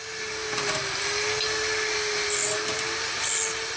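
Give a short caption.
Small electric power tools working wood.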